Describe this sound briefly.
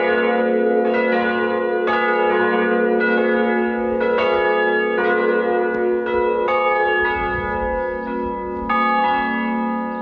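Peal of three swinging church bells cast by Ulrich & Weule of Apolda (about 900, 550 and 450 kg), ringing together in a rapid, overlapping stream of strokes.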